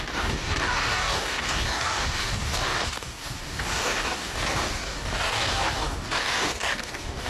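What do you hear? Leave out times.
Wind buffeting a GoPro Hero8 Black's microphone during a fast ski descent: a loud, steady low rumble, with the hiss of skis on packed snow surging and fading through the turns.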